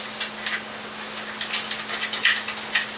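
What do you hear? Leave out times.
Small hard plastic and metal parts clicking and knocking as a 3D-printed carriage and its linear bearings are handled and fitted.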